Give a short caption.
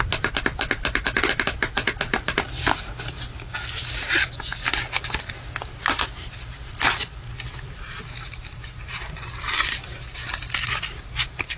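Hands opening a small cardboard eyeliner box: crackling and tearing of the packaging with sharp clicks and scrapes.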